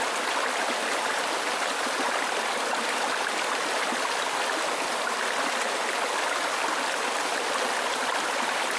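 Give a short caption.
Small, shallow stream flowing over rocks and stones: a steady, even rush of water that does not change.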